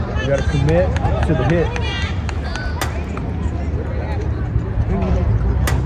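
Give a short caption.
Distant, indistinct voices of players and spectators calling across an open field over a steady low rumble.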